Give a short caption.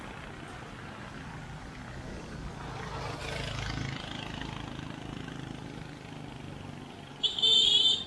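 Road and wind noise on a helmet-mounted camera while riding among traffic, with vehicles passing.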